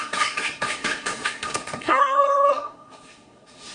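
Cards being shuffled and handled, a quick run of clicks and rustles, followed about two seconds in by a short, high, held whine lasting under a second.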